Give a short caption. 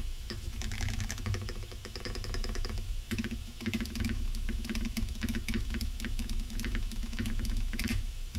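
Continuous fast typing on an NK87 Entry Edition mechanical keyboard fitted with lubed and filmed Holy Panda tactile switches, Durock V2 stabilisers and a foam-modded case: a steady stream of keystrokes.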